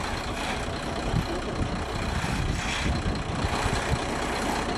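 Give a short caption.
An engine running steadily, with a few light knocks over it.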